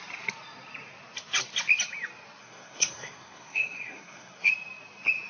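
Newborn macaque calling: four short, thin, high calls in the second half, about one a second, each holding one pitch and dropping at the end, and a rising call at the very end. A few sharp clicks come in the first two seconds.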